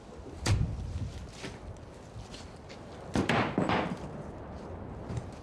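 Footsteps on a floor strewn with dead leaves: a single knock about a second in, then a louder cluster of hard knocks a little past the middle.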